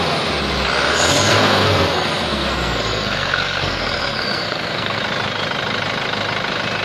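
Mitsubishi Canter turbo diesel engine revved twice, each rev bringing a high turbo whistle, then settling back to idle while the turbo's whine slowly falls in pitch and fades. The exhaust-brake flap is set about three-quarters open so the exhaust strikes the flex-pipe wall and makes the turbo sound louder; the turbo sound is very clear.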